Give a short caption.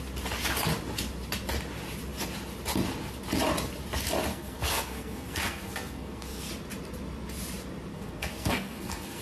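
Plaster being stirred by hand in a bucket: the mixing tool scrapes and knocks against the bucket's sides and bottom in irregular strokes.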